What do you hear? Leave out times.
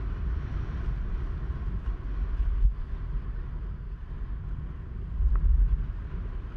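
Windsurf board sailing through choppy water, water rushing and splashing under the board, with wind buffeting the microphone.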